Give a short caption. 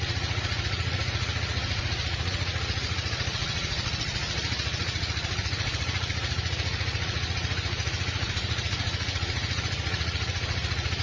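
Band sawmill running as its band blade cuts through a teak log: a steady, pulsing low drone from the mill's drive with a hiss of cutting over it.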